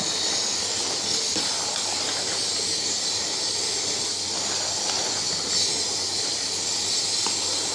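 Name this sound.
boiling pot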